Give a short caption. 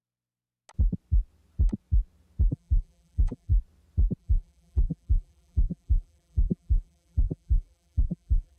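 Heart sounds with a mid-systolic click: a steady run of short lub-dub beats with an extra click between them, the click being the sign of mitral valve prolapse.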